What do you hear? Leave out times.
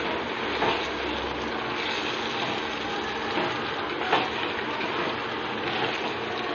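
Thick ground masala paste frying in oil in a pan, a steady sizzle, as a spoon stirs it through, with a few light scrapes and knocks of the spoon against the pan.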